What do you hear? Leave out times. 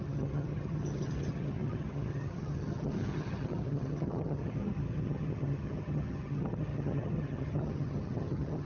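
Bus engine and road noise heard from inside the passenger cabin while driving, a steady drone with a few light knocks, and wind coming in through the open side window.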